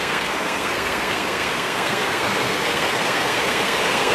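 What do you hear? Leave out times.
Hornby OO gauge Class 43 HST model train running on the track, its wheels and power car motor making a steady rushing hiss.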